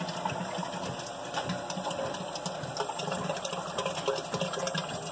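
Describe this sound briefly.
Industrial sludge dewatering machine running, its screw auger turning through wet sludge.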